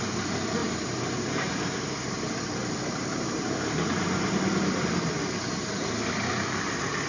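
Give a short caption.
Steady low hum of a running motor under a constant background noise.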